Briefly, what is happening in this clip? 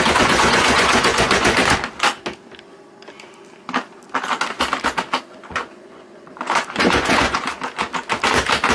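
Rapid rattling and knocking on a locked glass-paned door, a quick run of clicks and knocks.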